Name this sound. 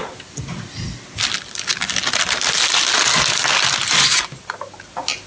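plastic bag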